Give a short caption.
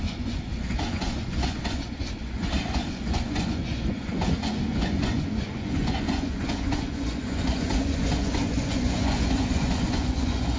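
Freight train of open-top gondola wagons rolling past close by: a steady rumble of steel wheels on rail, with repeated clicks as the wheels pass over rail joints.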